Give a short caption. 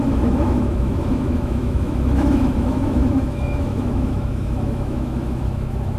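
Inside a Bombardier Desiro Classic (DB class 642) diesel railcar under way: steady low rumble of its diesel engines and wheels running on the track.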